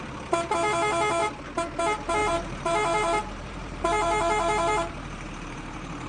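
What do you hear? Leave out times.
Truck horn honking in a series of blasts.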